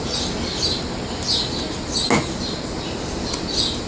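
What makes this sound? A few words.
bird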